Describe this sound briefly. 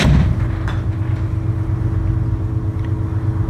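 A 7-iron striking a golf ball off a hitting mat.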